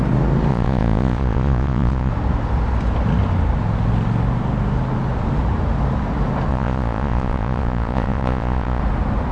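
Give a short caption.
Steady city road traffic: cars and buses passing, a continuous low rumble.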